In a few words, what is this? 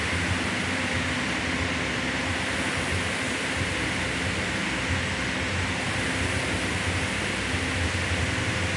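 rowing machine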